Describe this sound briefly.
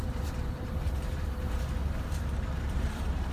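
Steady low rumble of a large road vehicle driving along a highway: engine and tyre noise from the vehicle being ridden in.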